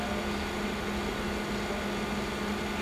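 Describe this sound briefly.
A steady mechanical hum that holds one pitch throughout, like a room's ventilation or a machine's fan.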